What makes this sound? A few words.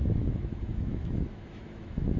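wind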